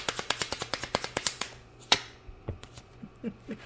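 Tarot cards being shuffled by hand: a quick, even run of small card clicks, about seven a second, that stops a little under two seconds in, followed by one sharper card snap.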